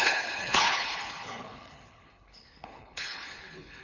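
Steel sidesword blades clashing in sparring: three quick clashes in the first second, then two more about three seconds in, each ringing briefly.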